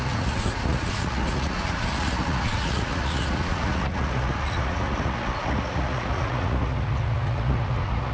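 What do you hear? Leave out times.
Steady whirring noise of running shop power tools.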